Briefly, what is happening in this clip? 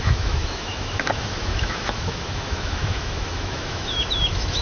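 Outdoor ambience of wind rumbling on the microphone.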